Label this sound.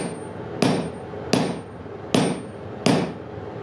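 hammer on anvil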